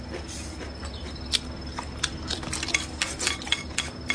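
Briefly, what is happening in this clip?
Close-up eating sounds: chewing and mouth noises, with chopsticks clicking against a ceramic bowl.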